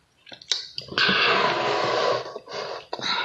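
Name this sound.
handling noise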